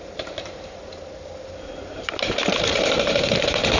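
A few faint clicks, then about two seconds in a sudden rapid clatter of paintballs smacking against the wall close overhead, many hits a second, with one loud crack near the end.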